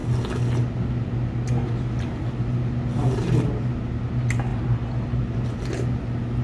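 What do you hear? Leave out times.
Slurping broth from a stainless steel bowl, with scattered clinks of metal chopsticks and tableware.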